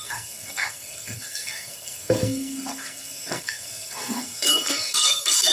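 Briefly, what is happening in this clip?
Metal spoon scraping and clinking against a pot while cauliflower florets are stirred in hot oil and spices, with a faint sizzle between strokes.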